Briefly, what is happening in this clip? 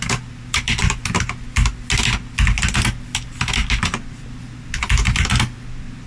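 Typing on a Ducky One2 Horizon mechanical keyboard fitted with Drop MT3 Dasher keycaps: runs of quick key clacks broken by short pauses, with a faint steady hum underneath.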